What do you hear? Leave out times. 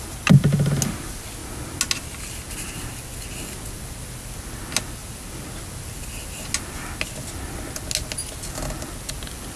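A handful of sharp, scattered clicks and taps as metal craft tweezers and a glue bottle are handled against cardstock on a craft mat.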